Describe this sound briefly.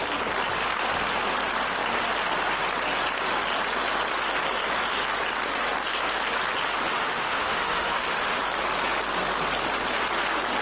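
Audience applauding steadily, a dense even clapping that neither builds nor fades.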